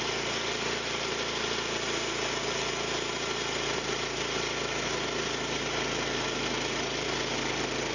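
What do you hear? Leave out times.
Small air-cooled engine on a portable bandsaw mill running at a steady speed, with no change in pitch as the saw head is cranked slowly toward the log.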